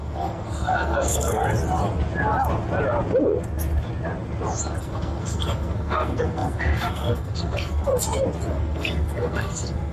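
Close-up chewing of a bite of fried egg roll, with a run of short crackly crunches in the second half. Background voices and a steady low rumble run underneath.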